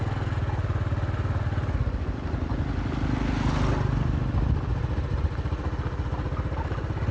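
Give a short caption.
Motorcycle engine running steadily while riding along a dirt road, with wind buffeting the microphone.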